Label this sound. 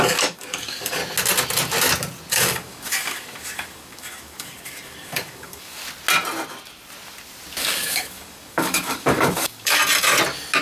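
power tool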